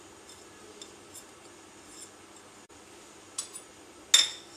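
Light taps and scrapes of kitchenware as chopped onion is scraped from a small bowl into a plastic tub, then a click and, near the end, one sharp ringing clink of kitchenware, the loudest sound. A faint steady hum runs underneath.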